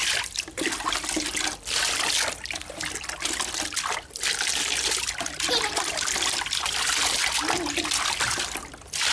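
Water splashing and sloshing in a plastic tub as two small children slap and stir it with their hands, in uneven bursts with short breaks.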